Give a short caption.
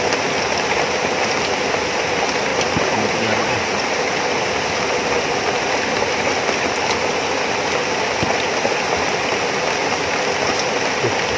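Steady rain falling beside a rushing river: an even hiss of water, with now and then a faint tick.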